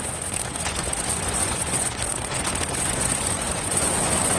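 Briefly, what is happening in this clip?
Motorboats running at speed: a steady rush of wind and water spray with engine noise underneath, heard from aboard a boat running alongside a small outboard-powered race boat.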